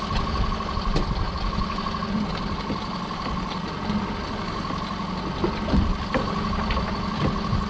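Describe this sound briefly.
A small fishing boat's engine idling steadily, with scattered knocks and clatter as the buoy line and pot gear go overboard.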